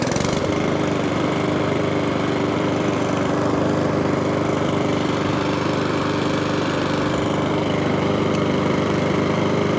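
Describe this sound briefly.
Mountfield 414 lawnmower engine pull-started.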